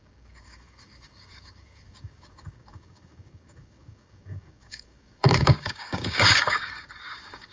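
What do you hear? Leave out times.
Kraft cardstock being handled and rubbed on a cutting mat, faint for the most part.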